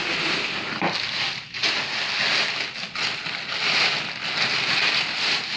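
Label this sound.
plastic wrapping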